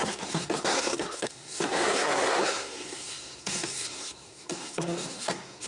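Steel trowel scraping and chopping through sand-and-cement pre-mix mortar in a plastic tub, with sharp knocks against the tub and a longer, louder scrape about two seconds in.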